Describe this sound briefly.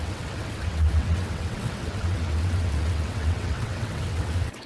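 Steady rain falling on a wet concrete porch and paved street: an even hiss with a low rumble underneath.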